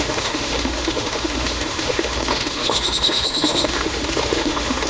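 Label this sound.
finch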